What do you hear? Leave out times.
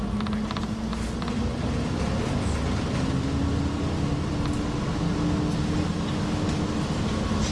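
Diesel engine of a KiHa 52 railcar heard from inside the cabin as the train pulls away from a station under power.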